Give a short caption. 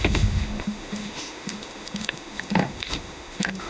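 A steel knife clicking and tapping against an earthenware bowl while grilled meat is cut up: about six separate sharp ticks.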